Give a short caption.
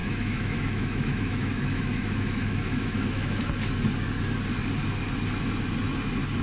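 A steady mechanical hum, like a motor running, strongest in its low tone.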